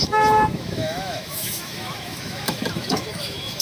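A green plastic scaler rasping scales off a rainbow runner on a wooden block. A short horn toot sounds about a third of a second in, the loudest sound here, with voices in the background.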